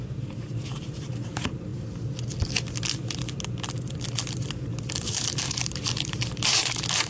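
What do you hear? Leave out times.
A foil trading-card pack wrapper being torn open and crinkled.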